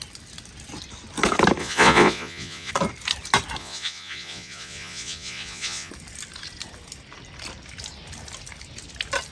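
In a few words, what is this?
water tap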